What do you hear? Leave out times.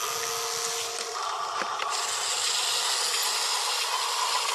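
Small electric motors and gearboxes of radio-controlled construction toys running steadily with a whine: an RC dump truck driving and raising its tipper bed, and an RC tracked loader moving. Scattered sharp clicks and short steady tones come and go over it.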